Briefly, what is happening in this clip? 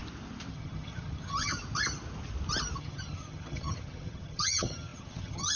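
Prairie dogs giving about half a dozen short, high chirps.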